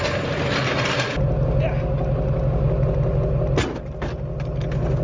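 A pickup truck's engine running with a steady low rumble, with one sharp knock a little before four seconds in. It is preceded by about a second and a half of hissing noise.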